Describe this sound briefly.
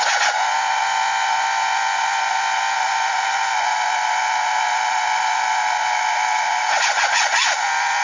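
Handheld electric heat gun running steadily, a whine of fan tones, aimed at the Holley carburettor's automatic choke to warm it so the choke flap opens.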